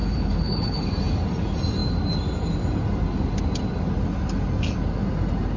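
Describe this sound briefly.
CSX coal train's open-top coal cars rolling steadily past: a continuous rumble of wheels on rail.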